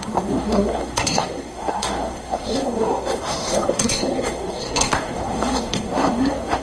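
Stainless-steel chopsticks clicking now and then against plates and side dishes, with quiet chewing in between.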